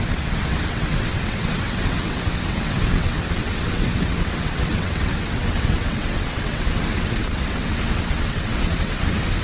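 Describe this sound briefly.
Seljalandsfoss waterfall pouring close by: a steady, even hiss of falling water and spray, with a low rumble underneath.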